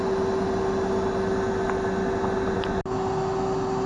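A steady hum over an even hiss, broken by a brief dropout about three seconds in.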